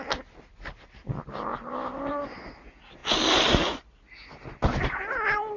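Agitated domestic cat yowling and hissing: a short rising yowl, a loud hiss about three seconds in, then a long yowl that falls in pitch near the end.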